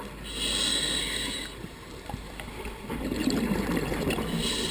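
Scuba diver breathing through a regulator underwater: a hissing inhalation about half a second in, a bubbling exhalation around three seconds in, and the start of another hissing inhalation near the end.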